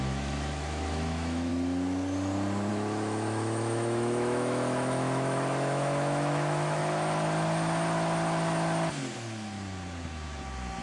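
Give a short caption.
Turbocharged 2.9-litre Ford V6 with a Garrett GT40 turbo making a dyno pull.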